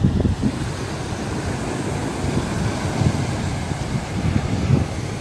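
Wind buffeting the microphone in irregular gusts over the steady hiss of surf washing onto a sand beach, the hiss growing stronger about half a second in.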